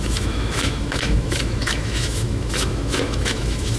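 A deck of tarot cards being shuffled by hand: an irregular run of short card slaps and flicks.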